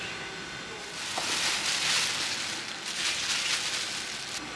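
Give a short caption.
Pickled fruit being tossed and stirred by a gloved hand in a plastic-lined basket, making irregular bursts of rustling and rattling.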